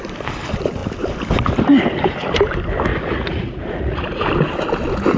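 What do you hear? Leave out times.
Shallow sea water sloshing and splashing as a hooked sea bass is played on a spinning rod.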